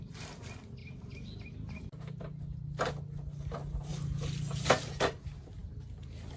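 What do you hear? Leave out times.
Scattered sharp clinks and knocks, about six, over a low hum, with a bird chirping repeatedly in the background.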